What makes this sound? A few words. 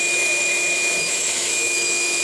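shop vac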